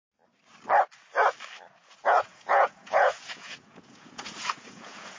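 English springer spaniel barking five times in quick succession, two barks and then three. About a second later comes a quieter scraping and crunching of a snow shovel in snow.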